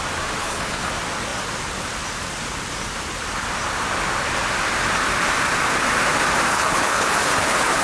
Alnwick, UK - Grand Cascade ...
Alnwick Gardens ... Grand Cascade ... lavalier mics clipped to baseball cap ...